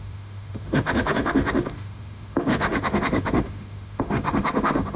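A coin scratching the coating off a paper lottery scratch ticket, in three short bouts of rapid strokes. A sharp tap of the coin on the card about two and a half seconds in is the loudest moment.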